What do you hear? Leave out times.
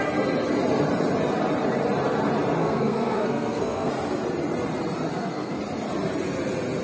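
Steady whirring buzz of micro FPV racing drones, their small electric motors and propellers running as they fly the course.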